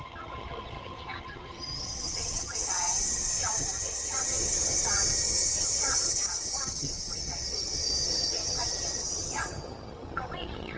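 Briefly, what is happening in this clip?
Electric multiple-unit passenger train rolling slowly into a station platform and braking to a stop, with a steady low rumble throughout.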